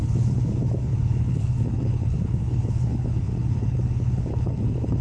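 Car engine idling steadily, heard from inside the cabin as an even low hum.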